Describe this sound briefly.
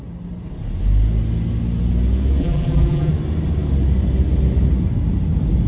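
A car's engine and tyre noise, heard from inside the cabin. It is quieter while the car slows for a roundabout.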